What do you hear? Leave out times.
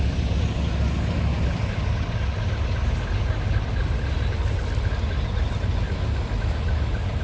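Large diesel lorry engines idling.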